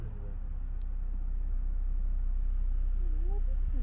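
Wind buffeting the camera microphone, a low rumble that grows louder over the few seconds.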